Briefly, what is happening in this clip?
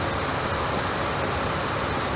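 Steady rushing noise with a faint, constant hum and whine, unchanging throughout.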